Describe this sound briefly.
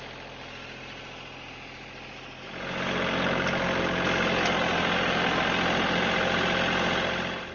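Engine running steadily.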